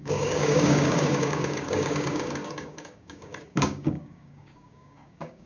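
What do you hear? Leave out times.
Sewing machine stitching a neckline facing along the buckram.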